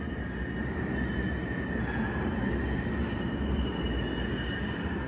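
NJ Transit Newark Light Rail car approaching into an underground station: a steady rumble of wheels on rail, with a high, steady wheel squeal over it.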